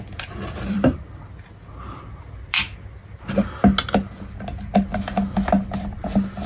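A screwdriver backing small screws out of the plastic battery housing of a self-stirring mug: a scatter of light clicks and ticks, with one sharper click about two and a half seconds in.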